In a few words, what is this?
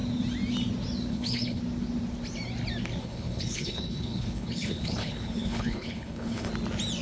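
cat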